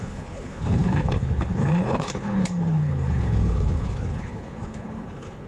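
Audi RS7's twin-turbo V8 revving once: the revs climb quickly, a couple of sharp exhaust crackles sound at the peak, then the revs fall back and settle.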